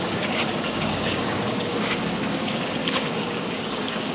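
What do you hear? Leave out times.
Water running steadily from pipework beside a wire annealing furnace.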